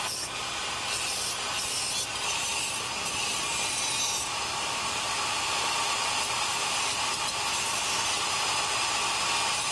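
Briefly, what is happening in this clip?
Handheld rotary tool with a small abrasive cutoff wheel grinding steadily, a continuous high-pitched whine. It is cutting through cement and into the rusted steel armature beneath, opening the spalled area to expose the corroded metal for repair.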